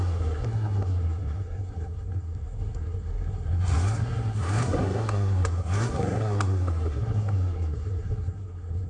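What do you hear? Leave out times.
Ford bullnose F-series pickup's engine running with a low, steady rumble, revved up several times in quick blips of the throttle.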